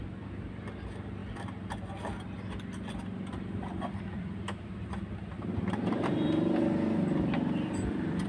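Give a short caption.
Light metallic clicks and taps of wire rods and screws being handled and hooked into a can, over a steady low hum.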